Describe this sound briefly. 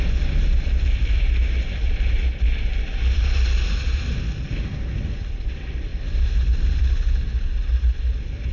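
Wind buffeting the microphone of a skier's camera, mixed with the hiss and scrape of skis carving on groomed snow.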